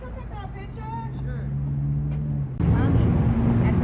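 A steady low hum, like a vehicle engine running, with faint voices. It grows louder about three quarters of the way through, when the voices become clearer.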